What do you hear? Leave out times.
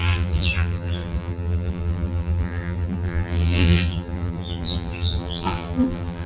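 Birds chirping and calling, with several sharp downward-sweeping chirps and a quick, even run of high peeps. A steady low hum runs underneath.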